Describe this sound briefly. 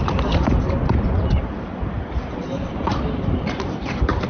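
Tennis rally on an outdoor hard court.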